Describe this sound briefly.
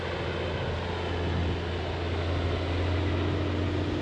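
Engine of a REO 6x6 army crane truck running as the truck drives over sand, a steady drone that shifts in pitch with engine speed.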